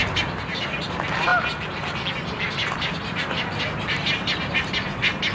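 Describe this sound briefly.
Young egrets in a nesting colony calling.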